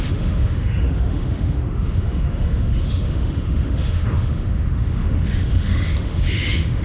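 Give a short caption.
Steady low wind rumble on the microphone, with birds calling in the background.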